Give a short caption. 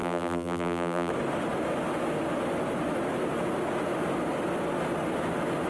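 Steady in-flight aircraft noise.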